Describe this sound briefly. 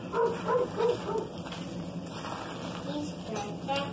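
A child talking faintly in the background in short phrases, over a steady low hum.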